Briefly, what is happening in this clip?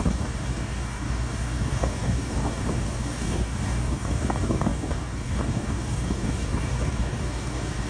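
Steady low drone of a ferry's diesel engines running underway, with wind noise over it.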